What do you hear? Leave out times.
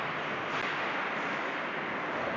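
Ice hockey game sounds in an echoing rink: skate blades scraping the ice, sharp clacks of sticks on the puck, and low thuds of the puck or players against the boards.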